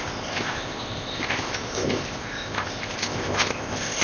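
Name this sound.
footsteps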